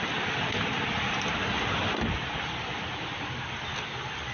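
A car door being shut: a single heavy thump about halfway through, over steady outdoor background noise.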